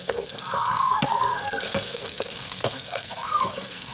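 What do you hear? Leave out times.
Sliced vegetables sizzling in a cast-iron skillet, with the repeated scrape and knock of a wooden spatula stirring them against the pan. After asparagus spears are pushed in from a sheet pan.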